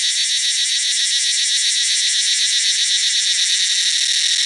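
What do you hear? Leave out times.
Cicadas singing.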